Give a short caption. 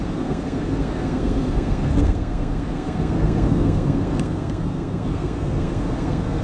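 Road noise inside a moving car's cabin: a steady low rumble of the engine and tyres, with a few faint ticks.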